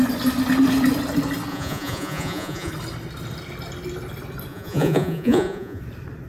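Margarita mix poured in a steady stream from a glass measuring cup into a glass carafe, the pitch of the pour rising slowly as the carafe fills, then thinning and fading as the cup empties.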